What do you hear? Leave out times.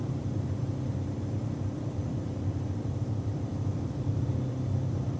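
Cabin interior of a 1980 Ford Fiesta with a 1300cc four-cylinder engine, cruising at a constant motorway speed: a steady low engine drone mixed with road and wind noise.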